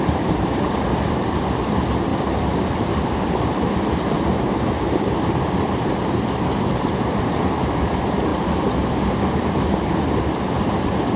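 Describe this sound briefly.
Shallow forest creek running fast over a riffle, a steady, unbroken rush of flowing water.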